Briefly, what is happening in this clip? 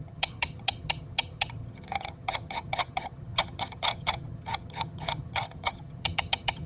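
Ninjutso Sora wireless gaming mouse's buttons clicking: scattered single clicks and several fast runs of rapid clicks, over a low steady hum.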